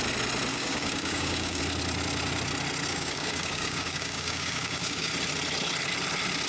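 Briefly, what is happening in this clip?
Class 35 Hymek diesel-hydraulic locomotive's Maybach V16 diesel engine working hard under load, hauling a train, with a deep steady engine note.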